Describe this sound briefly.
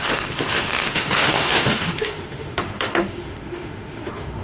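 Packaging being opened and handled.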